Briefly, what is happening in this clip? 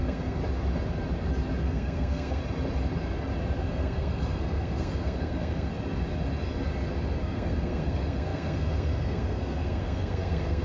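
Freight train of covered hopper cars rolling past.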